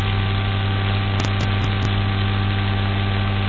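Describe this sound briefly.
Steady electrical mains hum, a low buzz with a stack of overtones, over a constant hiss.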